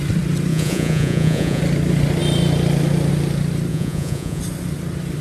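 A motor vehicle engine droning steadily in the background, swelling to its loudest about one and a half seconds in and easing off toward the end, as if passing by. A brief high chirp sounds near the middle.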